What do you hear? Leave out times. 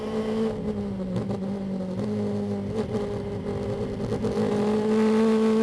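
Lexus IS-R race car's engine heard from inside the cockpit at racing speed.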